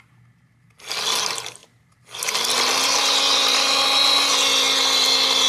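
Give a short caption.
Battery-powered toy washing machine's small motor spinning its tub of water beads.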